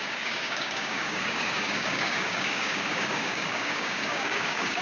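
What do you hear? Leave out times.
Tsunami floodwater rushing and churning through a car park, a steady wash of water noise carrying cars and debris along, with a few short sharper crackles from the tumbling water and debris.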